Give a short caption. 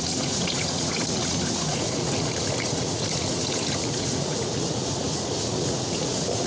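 Liquid trickling from a steel pot into a large vat of soy milk as a wooden paddle stirs and sloshes it, a steady pouring sound with a few light knocks.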